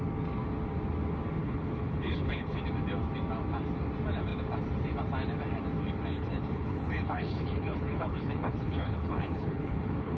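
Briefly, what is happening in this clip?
Airbus A320-214 cabin noise in flight: the steady rumble of its CFM56 engines and airflow heard from a seat over the wing.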